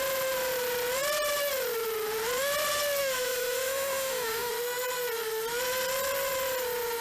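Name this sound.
drone motors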